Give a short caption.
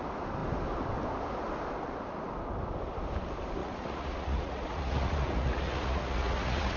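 Wind gusting and buffeting the microphone as a storm comes in, over the steady rush of a mountain creek.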